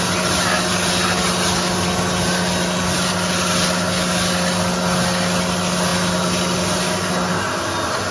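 Coin-op carpet and upholstery extractor's vacuum motors running steadily, sucking through the wand as it is passed over a car floor mat. A steady low hum under the suction noise stops shortly before the end.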